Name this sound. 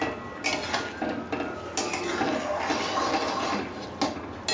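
spoon stirring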